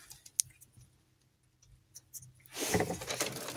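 Hands handling loose wires and plastic connectors while joining the glow-plug feed by hand: a few faint clicks, then louder rustling and scraping about two and a half seconds in.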